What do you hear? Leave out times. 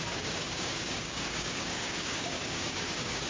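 A steady, even hiss with no rhythm, with faint distant voices now and then.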